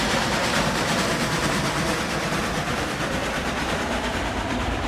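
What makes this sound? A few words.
steam locomotive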